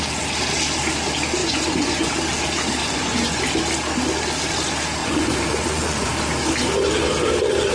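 Bathroom sink tap running, the water splashing steadily into the basin, then shut off at the very end.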